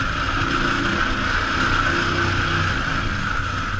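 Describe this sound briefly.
2017 Beta 430 RR-S single-cylinder four-stroke dirt bike engine under hard riding, revving up in repeated bursts of acceleration and backing off between them. Occasional sharp knocks come through over the rough ground.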